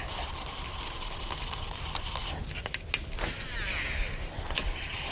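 A Lew's baitcasting reel is worked through fast casts and retrieves: a few sharp clicks, two about three seconds in and one near the end, over a low steady hiss.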